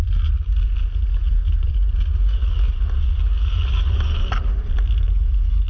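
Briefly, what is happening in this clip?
Wind rumbling on the action camera's microphone while gliding on clear lake ice under a wing sail, with a faint hiss of skate blades on the ice.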